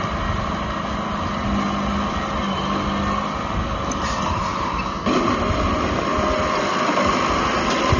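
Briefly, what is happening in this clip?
Old Komatsu D31P crawler bulldozer's diesel engine running steadily.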